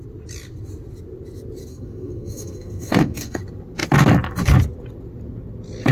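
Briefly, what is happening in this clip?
Handling noise from a cardboard subwoofer port tube being turned and moved in the hand: a few knocks and scrapes.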